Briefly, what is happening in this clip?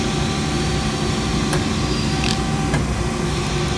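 Steady mechanical running noise of an automatic screw machine cell.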